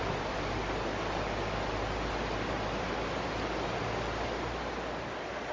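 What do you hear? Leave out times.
Rushing water of the Langevin mountain river, a loud, steady, even rush.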